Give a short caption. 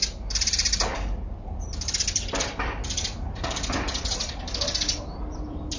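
Small songbirds chirping and chattering in dense high-pitched stretches that break off abruptly several times, over a steady low rumble.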